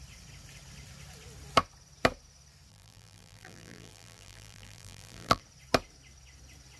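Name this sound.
chopping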